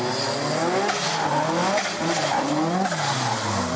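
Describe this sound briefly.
Toyota Corolla drift car's engine revving up and down again and again through a drift, with its tyres skidding on wet asphalt.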